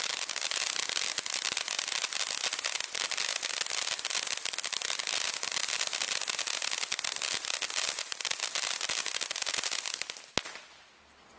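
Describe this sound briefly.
200 g ground fountain firework spraying sparks: a steady hiss thick with rapid crackling pops.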